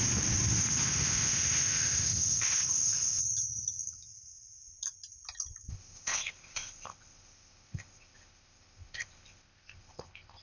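High, steady insect drone that fades away over the first five seconds or so. It is broken by one sharp click a little under three seconds in, then scattered faint ticks and clicks.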